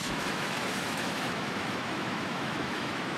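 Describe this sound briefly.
Steady rush of a nearby mountain river.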